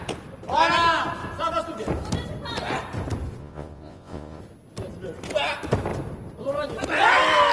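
Taekwondo sparring in a reverberant hall: scattered thuds of kicks and feet striking on the mat and padded body protectors, with loud shouting voices about half a second in and again near the end.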